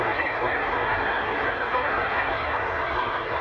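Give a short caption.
Airbus Beluga A300-600ST's twin General Electric CF6-80C2 turbofans running loud as the jet rolls along the runway after landing.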